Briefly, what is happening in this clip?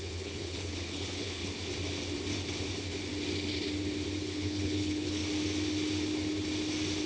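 A 2004 Ford Explorer's V8 and its tyres and wind noise while driving on an open road, heard from a camera mounted on the hood.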